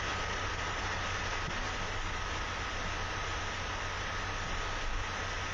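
Steady background hiss and low hum of the recording, with a faint steady high tone throughout; a single faint click a little under two seconds in.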